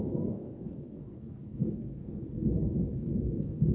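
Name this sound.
thunder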